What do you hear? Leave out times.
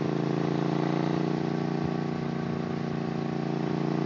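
Yamaha MT-07's parallel-twin engine through an IXIL aftermarket exhaust, ridden.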